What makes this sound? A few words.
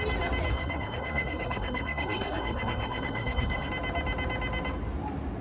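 departure buzzer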